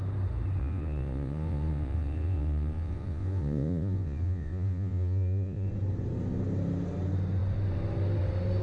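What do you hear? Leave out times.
Car engine and road noise while driving, heard from a camera on the hood.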